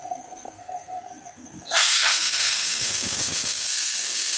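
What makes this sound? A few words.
torch flame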